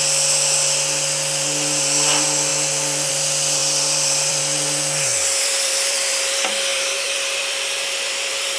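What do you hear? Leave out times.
Uneeda Ekasand 3-by-4-inch rectangular sander running against quarter-round molding, with its tool-actuated dust-extraction vacuum drawing through the hose.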